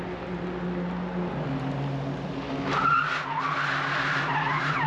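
Rimac Nevera electric hypercar driven hard: a steady electric-drivetrain hum and road noise, with the tyres squealing for about two seconds past the middle. It cuts off abruptly just before the end.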